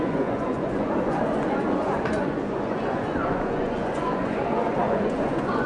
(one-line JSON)
{"title": "Lithuania, Vilnius, at the Book Fair, 2011", "date": "2011-02-19 19:15:00", "description": "inside the main hall of Vilnius Book Fair, 2011.", "latitude": "54.68", "longitude": "25.23", "altitude": "92", "timezone": "Europe/Vilnius"}